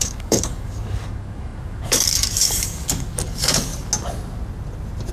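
Pencil marking a plasterboard sheet along a steel tape measure: a few short scratches with light metallic clicks and jingles.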